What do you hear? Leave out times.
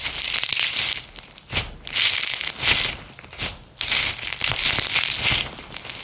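Hands squeezing, pressing and folding a large batch of glittery slime.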